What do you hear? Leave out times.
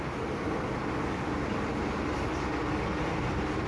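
MTR M-Train electric multiple unit running between stations, heard from inside the car.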